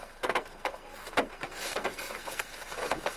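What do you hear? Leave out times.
Rustling of cloth and plastic with irregular knocks and clicks as things are handled inside a small van's cabin: a bag or cloth is shaken out and a cabinet drawer and plastic container are handled.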